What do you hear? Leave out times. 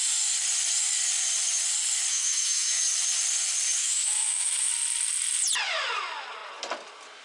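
Table saw running and cutting a 10 mm deep step into a strip of laminate flooring, a loud steady high whine.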